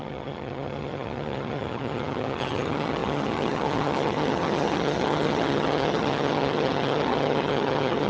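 An ST43 diesel-electric locomotive with its Sulzer diesel engine, running light, passing close by and pulling away, its engine running heavily along with steel wheels on the rails. The sound grows louder over the first few seconds, then holds steady.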